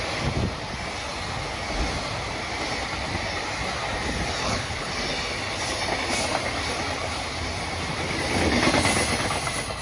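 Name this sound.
freight train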